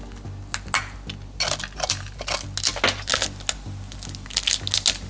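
A knife chipping and prying a hardened beeswax shell off a steak, the brittle wax cracking and breaking into flakes. It makes irregular sharp cracks and crunches, a few each second.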